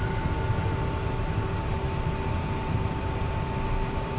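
Cockpit noise of a Cessna Citation M2 taxiing, its twin Williams FJ44 turbofans at idle: a steady low rumble with a constant whine.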